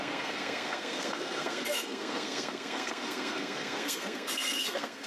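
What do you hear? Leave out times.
Railway coach wheels running steadily on the rails.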